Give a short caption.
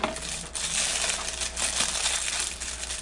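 Plastic packaging crinkling and crackling as it is handled and pulled open.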